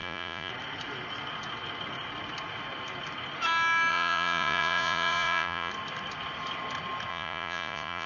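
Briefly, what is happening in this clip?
Sound-fitted model Class 47 diesel locomotive running, its small speaker giving a steady engine drone.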